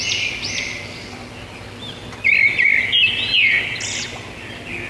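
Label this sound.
bird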